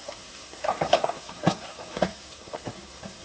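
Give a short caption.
Leftover granular ammonium sulfate fertilizer poured from the plastic hopper back into its bag.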